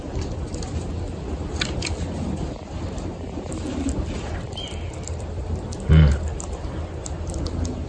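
Gray squirrel chewing and nibbling food: faint, scattered small clicks over a low steady hum.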